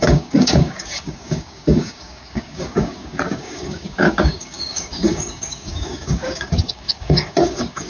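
Irregular rustling thuds of someone walking through tall grass, with a few faint bird chirps.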